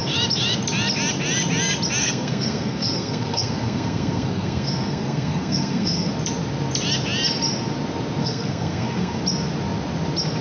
Soundscapes > Nature
Forest Ambience with Birds
Forest ambience outside with many bird calls Sound is my own, recorded on an iPhone 12
ambience, birds, forest, outdoors